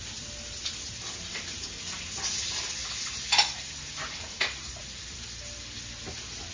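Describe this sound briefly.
Steak sizzling in butter in a frying pan.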